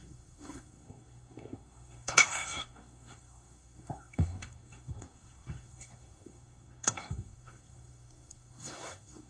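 Metal fork clinking and scraping against a plate in a series of separate light clinks, the loudest scrape about two seconds in.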